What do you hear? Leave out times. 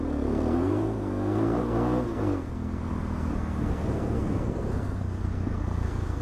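Suzuki DR-Z400SM's single-cylinder four-stroke engine under way, revving up and down again and again, its pitch rising and falling with each blip and gear change, with steadier cruising stretches in between.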